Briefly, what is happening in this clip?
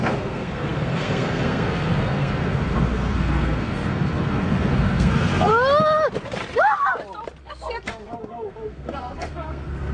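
Inside a moving minivan driving onto a ferry's car deck: steady road and engine rumble with a few short knocks.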